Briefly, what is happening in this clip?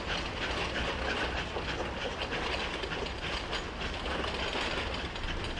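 Narrow-gauge steam locomotive and its train running, with a quick, even beat of exhaust chuffs over a steady rumble.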